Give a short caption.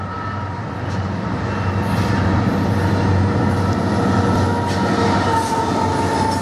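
Canadian National freight train passing close at speed.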